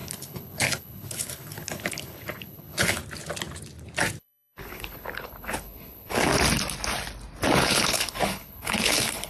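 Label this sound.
slime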